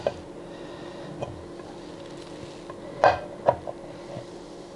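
Two sharp metallic clinks about half a second apart, a little over two and a half seconds in, as the clutch cover is worked onto the crankcase of a Ducati Hypermotard 1100S engine, with light handling noise and a faint steady hum underneath.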